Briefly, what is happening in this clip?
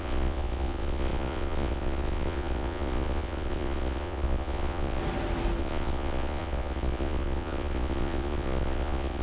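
Interior running sound of a JR 115 series electric train in its motor car: the traction motors hum in several steady tones over a constant rumble of wheels on rail, the train holding a steady speed.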